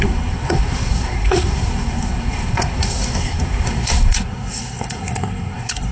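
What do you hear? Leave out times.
Chopsticks clicking and scraping against a frying pan and a ceramic bowl as stir-fried cabbage, pork and egg is pushed from the pan into the bowl.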